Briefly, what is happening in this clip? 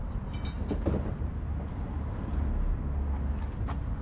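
Cardboard shipping crate being torn open and handled, with scattered knocks and scrapes and one brief high squeak, over a steady low rumble of street traffic.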